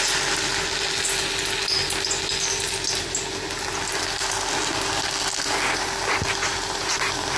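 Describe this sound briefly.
A batter-coated green gram ball (sugiyan) deep-frying in hot oil in a steel kadai, a steady sizzle with scattered pops and crackles.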